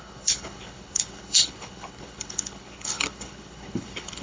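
Sharp plastic-and-metal clicks of a BB pistol being handled and loaded, several separate clicks with the loudest about one and a half seconds in.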